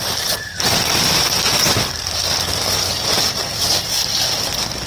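Thin nylon fabric of an inflatable air lounger rustling and crinkling as its open end is rolled down by hand to trap the air inside, loudest about a half to one and a half seconds in.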